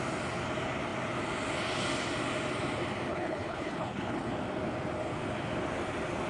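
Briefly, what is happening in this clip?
Steady jet aircraft noise.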